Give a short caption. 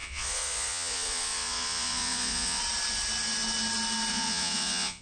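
SfunPro 16V cordless drill driving a long screw into a wooden log.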